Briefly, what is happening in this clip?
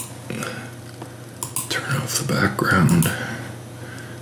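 Computer mouse clicking: a handful of short, sharp clicks, some in quick pairs, as settings are toggled in software. Faint low murmured speech comes in between.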